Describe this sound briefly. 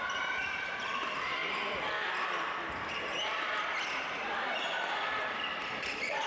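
Shouted voices ringing in a large sports hall during a badminton doubles match.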